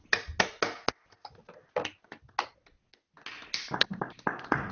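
Scattered sharp taps and clicks picked up through a video-call microphone. They come a few at a time at first and grow thicker over the last two seconds.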